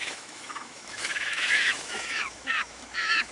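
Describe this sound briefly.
Wild animal calls.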